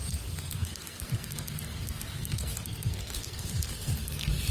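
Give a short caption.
Snails sizzling in their shells on a wire grill over charcoal, their juices and chili sauce hissing, with many small scattered pops and crackles.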